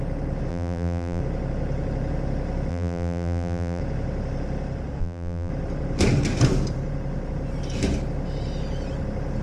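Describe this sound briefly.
Tractor engine idling steadily, with a few knocks and clatters over it.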